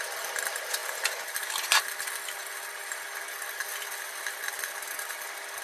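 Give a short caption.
Plates, bowls and utensils clinking and knocking on a kitchen counter as food is plated.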